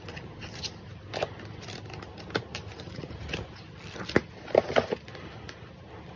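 Paper and cardboard handling: an album's photobook and box being moved about and photocards shuffled in the hands, with soft rustles and scattered light taps, a few sharper ones about three and a half to four and a half seconds in.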